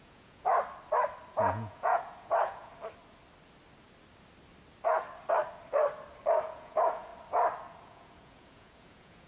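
Hunting laika barking at a squirrel up a tree, baying to mark where it is. Two runs of barks, five then six, about two a second, with a pause of about two seconds between them.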